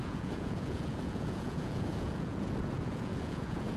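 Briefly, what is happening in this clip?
Steady rumble of road and wind noise from a moving vehicle travelling along a main road, with wind on the microphone.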